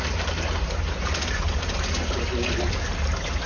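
A pigeon cooing faintly over a steady low rumble.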